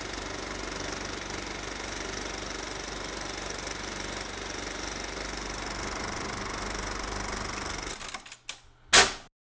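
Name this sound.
film projector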